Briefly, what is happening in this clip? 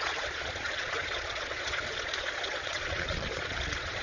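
Shallow creek trickling steadily over rocks.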